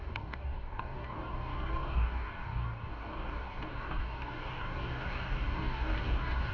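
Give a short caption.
Motorcycle engine running at low speed, with wind on the microphone and tyres on a wet road.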